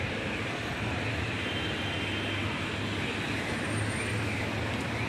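Steady city street traffic noise: cars running along the road.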